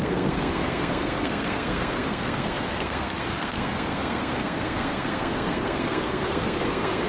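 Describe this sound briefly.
Steady heavy rain falling, with low rumbles of thunder.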